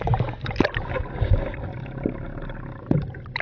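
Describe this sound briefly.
Water splashing and sloshing around a camera dipped under the sea's surface, with many sharp knocks and a steady low rumble.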